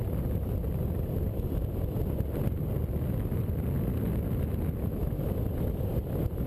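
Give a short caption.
Wind rushing over the microphone of a camera mounted on a hang glider's wing in flight: a steady, loud, low rumble of airflow noise.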